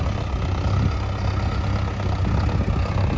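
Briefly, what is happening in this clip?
Mahindra Arjun Novo 605 DI tractor's diesel engine running steadily under load while pulling a disc harrow through dry soil.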